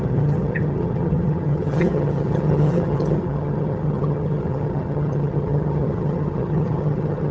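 Steady road and tyre rumble inside the cabin of a Tesla Model 3, an electric car with no engine note. The turn signal ticks twice near the start, then stops.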